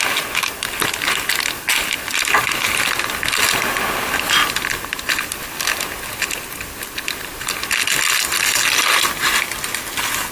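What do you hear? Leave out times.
Foil snack packets and a paper-and-banana-leaf food wrapper crinkling and rustling in the hands, in irregular crackly bursts.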